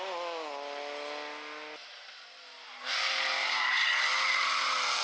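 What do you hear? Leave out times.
A series of rally cars driven flat out on a tarmac stage. The engines rev hard, climbing in pitch and dropping sharply at each gear change, and the tyres squeal as the cars slide through the bends.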